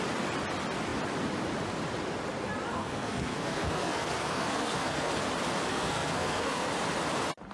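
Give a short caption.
Rushing water of a mountain river or cascade.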